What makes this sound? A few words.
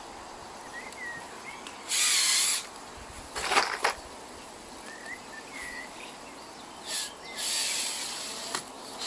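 foam strip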